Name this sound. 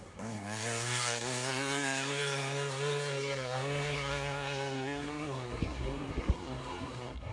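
dirt bike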